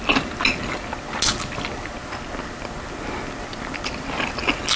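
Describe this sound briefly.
Biting and chewing into a crispy fried chicken wing coated in salted egg sauce.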